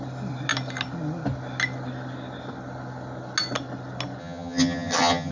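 Teaware clinking as gung fu tea is prepared: several light, separate clinks, then a louder clink near the end.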